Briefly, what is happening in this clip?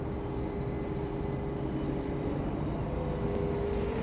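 John Deere 8360RT track tractor's diesel engine running as the rubber-tracked tractor drives over tilled ground, growing gradually louder as it comes closer.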